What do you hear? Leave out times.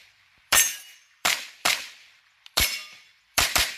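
Rapid gunshots fired mostly in quick pairs, about two dozen in all, in bursts separated by short pauses as the shooter moves between target arrays.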